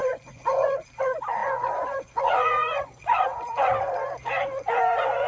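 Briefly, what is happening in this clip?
A pack of beagles baying on a rabbit's scent trail, several hound voices overlapping in repeated bursts, among them one male's raspy, hoarse mouth.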